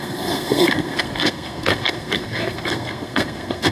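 Sharpened hardwood digging stick jabbing and scraping into wet, muddy soil, a string of short irregular crunches and scrapes as the ground is broken up.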